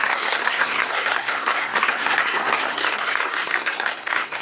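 Audience applauding: a roomful of people clapping, thinning a little near the end.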